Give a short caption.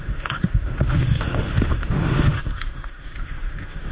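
Water sloshing and splashing around a camera held at the waterline, with irregular splashes from swimmers' finned feet kicking at the surface just ahead.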